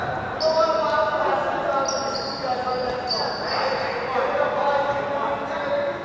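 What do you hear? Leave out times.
Basketball dribbling and bouncing on a hardwood gym floor, with many short, high sneaker squeaks and players' and coaches' voices calling out, echoing in a large hall.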